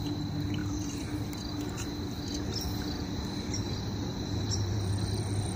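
Outdoor ambience: a steady high-pitched insect trill, with scattered faint bird chirps and a low steady hum underneath.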